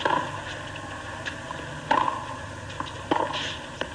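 Tennis rally: a ball struck back and forth by rackets, sharp pocks about a second or so apart with fainter ticks between, over steady crowd background.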